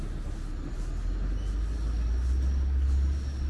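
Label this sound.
bus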